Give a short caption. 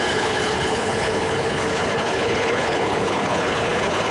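Shinkansen trainset, an E3 series Komachi coupled to an E5 series Hayate, pulling out and gathering speed past the platform. Steady rolling noise carries a whine that rises gradually in pitch as the train accelerates.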